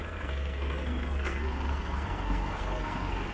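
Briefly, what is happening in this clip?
Isuzu Elf flatbed tow truck's diesel engine running steadily, with a few sharp knocks.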